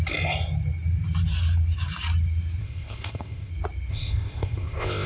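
Handling noise as the airsoft spring pistol is moved close to the microphone: soft rubbing and scraping, with a few light clicks around the middle, over a steady low hum.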